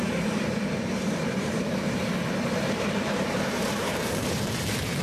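Dassault Rafale's twin Snecma M88 jet engines running steadily, a constant deep rushing noise that holds level without changes in pitch.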